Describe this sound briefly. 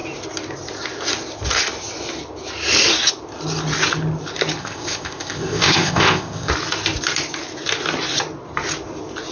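A sheet of paper being folded and creased by hand, with scattered short crinkles and rustles as it is pressed flat and slid over newspaper, over a faint steady hum.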